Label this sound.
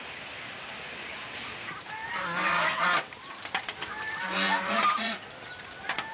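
chicken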